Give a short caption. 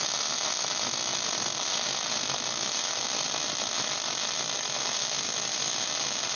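MIG welding arc crackling and sputtering on the 3/16-inch steel body of a small wood stove.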